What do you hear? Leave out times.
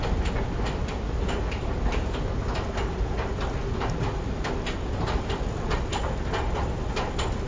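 Metro station escalator running.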